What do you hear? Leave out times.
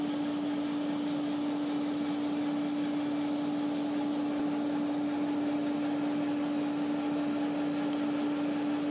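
Laser engraver running as it etches text into cardboard: a steady mechanical hum with one strong, constant tone.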